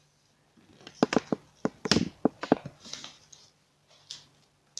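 A square of paper being folded and creased by hand on a wooden tabletop into a kite base: a quick run of taps and clicks between about one and three seconds in, then a couple of faint rustles near the end.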